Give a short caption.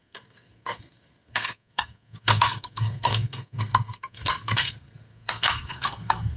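Small hand screwdriver driving screws into a sound card's metal casing: irregular light clicks and ticks of the bit and screws, with soft handling knocks of the case.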